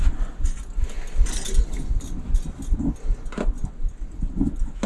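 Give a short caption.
Irregular light clicks, rustles and metallic clatter of hands handling a thermal expansion valve's coiled capillary tube and brass fittings on copper refrigerant lines, with a few low thumps.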